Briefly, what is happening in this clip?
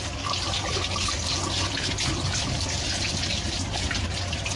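Kitchen tap running onto a bunch of long beans being rinsed in a sink, the water splashing and spattering against the beans and the basin.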